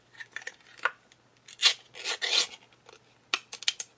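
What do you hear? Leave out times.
Pull-tab lid of a tin of Spam with Bacon being peeled open by hand: a string of sharp clicks and short metallic scrapes.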